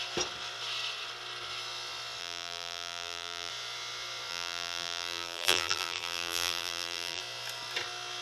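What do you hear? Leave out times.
DR 5-ton electric log splitter running with a steady electric-motor and hydraulic-pump hum while its ram pushes a wood round onto the wedge.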